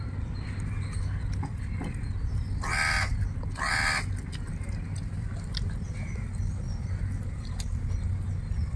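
A crow cawing twice, about a second apart, starting about two and a half seconds in, over a steady low background rumble.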